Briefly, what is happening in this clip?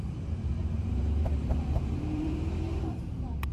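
Inside an intercity coach bus on the move: a steady low rumble of engine and road noise.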